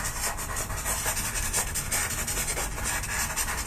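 Faber-Castell Pitt pastel pencil scratching across paper in quick, repeated short strokes as colour is hatched into a background.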